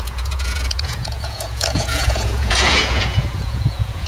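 Steady low rumble of heavy scrap-processing machinery running at a distance, with scattered light clicks and a brief rustle about three quarters of the way through.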